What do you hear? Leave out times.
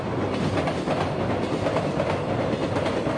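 A long container freight train rolling past, its wagon wheels clattering over rail joints in a steady, continuous rumble.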